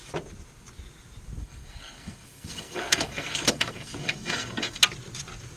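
A car's rear wiring loom being pulled out and handled: rustling of the wires with a run of light clicks and taps from the plastic connectors knocking against the bodywork, busier from about halfway through.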